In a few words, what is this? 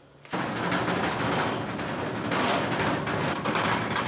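dolly casters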